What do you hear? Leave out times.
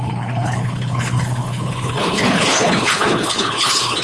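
Mahindra 265 DI tractor's three-cylinder diesel engine running as it drives its trolley over rough dirt, with irregular knocking and rattling, mixed with a JCB 3DX backhoe loader's diesel engine.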